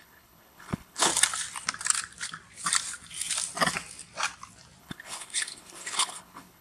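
Dry leaves crunching and crackling irregularly as long-tailed macaques shift and handle a baby on the leaf litter, starting about half a second in. No crying is heard.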